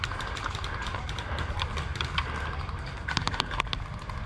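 Footsteps of an airsoft player moving over sandy ground, with gear rattling, under a low steady rumble; a quick cluster of sharp clicks comes a little over three seconds in.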